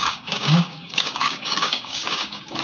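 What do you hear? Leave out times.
Close, irregular crunching of spicy fried macaroni snack being chewed, in quick dense crackles.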